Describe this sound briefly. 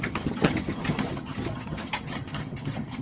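Two Chihuahuas play-wrestling, with soft throaty grumbles and a scatter of claw clicks and scuffles on the tarp-covered floor.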